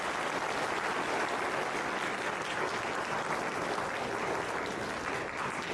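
Audience applauding: steady clapping from many hands in a large hall, which starts just before and begins to fade near the end.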